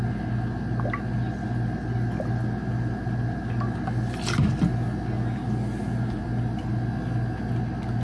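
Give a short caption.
Steady low hum in the room.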